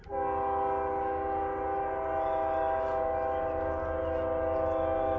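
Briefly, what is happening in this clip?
Nathan AirChime K5HL five-chime locomotive air horn sounding a steady chord.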